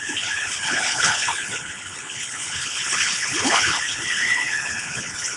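Shallow seawater sloshing and splashing as people wade and reach down with their hands into the water to find and lift a submerged crab trap.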